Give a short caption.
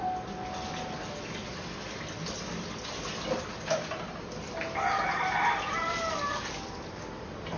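Water being poured and dishes clinking at a kitchen sink.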